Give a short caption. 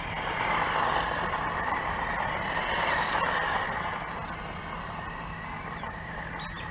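Tamiya Sand Rover RC buggy's small 380-size electric motor whining high as the buggy speeds off, in two runs.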